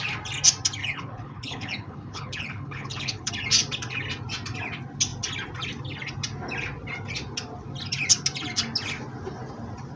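Many short, high chirps from small birds, coming thick and fast, with louder clusters near the start, at about four seconds and after eight seconds. A steady low hum runs underneath.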